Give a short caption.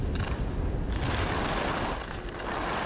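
Wind buffeting the microphone.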